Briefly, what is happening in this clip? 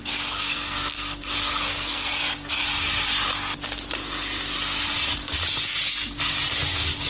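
Almazan kitchen cleaver chopping through a block of paper onto a wooden cutting board.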